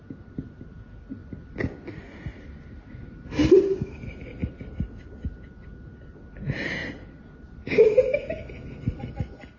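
Domestic cats squaring off, with a few short breathy hisses, the loudest about three seconds in; the last one carries a brief rising growl.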